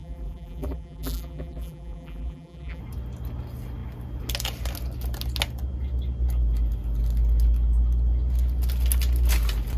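Paper food wrappers crinkling as they are handled, in two short bursts, about halfway through and again near the end, over a low steady hum.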